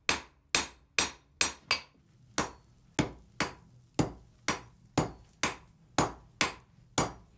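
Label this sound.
hammer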